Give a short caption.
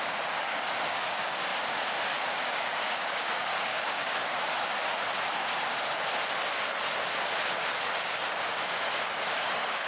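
Water pouring over a low concrete dam and churning in white water below: a loud, steady rushing noise, with the dam running high.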